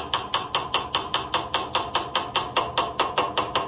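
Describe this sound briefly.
A hand tool working a rusty bolt on a tractor's light bracket.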